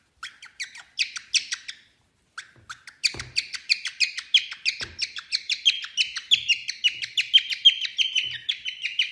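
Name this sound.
cockatiel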